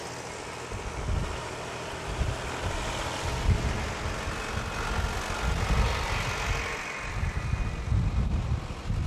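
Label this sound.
tractor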